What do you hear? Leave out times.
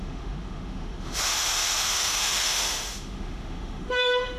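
Plymouth gasoline switcher locomotive rolling slowly along the track.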